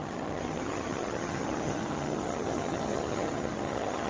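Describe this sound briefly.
Sea surf washing steadily over the rocks and concrete wave-breaker blocks at the foot of a seawall, a continuous rushing with some wind on the microphone.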